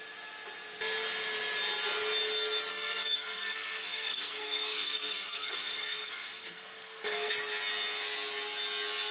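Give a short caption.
Table saw ripping a wide hardwood board: a steady blade hum with the loud hiss of the cut over it. The cutting noise drops away briefly several times while the blade keeps running.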